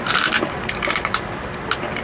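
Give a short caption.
Crispy pork chicharon and raw vegetables being bitten and chewed close to the microphone.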